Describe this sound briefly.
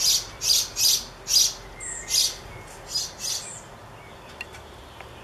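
Fledgling European pied flycatcher calling for a parent.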